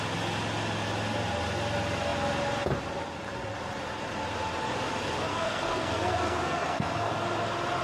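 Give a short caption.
Ice rink ambience: many voices of players and spectators chattering together.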